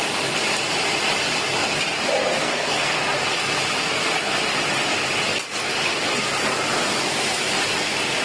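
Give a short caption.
Raw mutton pieces sizzling in hot oil in a large aluminium pot: a steady frying hiss as the meat is tipped in and stirred with a long metal ladle, with a few sharp knocks of the ladle against the pot.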